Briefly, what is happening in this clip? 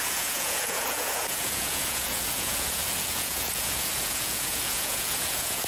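Rushing floodwater and heavy rain, a steady wash of noise, with cars driving through the deep water on the street. The noise shifts abruptly several times.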